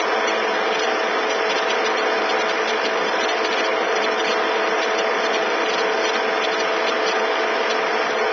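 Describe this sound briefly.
Cine film projector running: a steady mechanical whirr with a constant hum and a fine rapid clatter, unchanging throughout.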